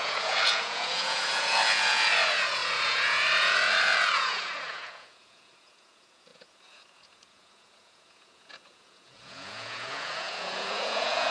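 Mitsubishi Pajero's engine revving hard as it climbs a snowy slope on all-terrain tyres, its wheels spinning and churning snow. The revs hold high and waver for about five seconds, drop away to a low idle for about four seconds, then rise and fall again in a second burst near the end.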